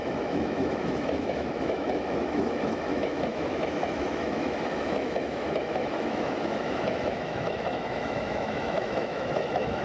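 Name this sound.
train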